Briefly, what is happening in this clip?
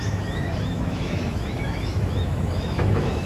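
Wild birds chirping and calling in many short, quick notes, some falling sharply in pitch, over a steady low background rumble.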